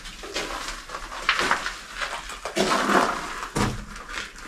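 Footsteps crunching on loose rock and gravel, a few irregular steps, inside a narrow hard-rock mine tunnel.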